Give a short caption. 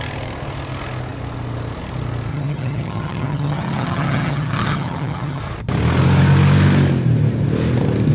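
Quad bike (ATV) engines revving hard through mud, the pitch rising and falling over and over.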